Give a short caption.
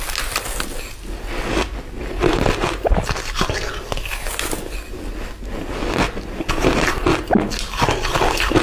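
Close-miked biting and chewing of mouthfuls of fluffy shaved ice mixed with hard coloured ice crystals: dense, irregular crunching that goes on without pause.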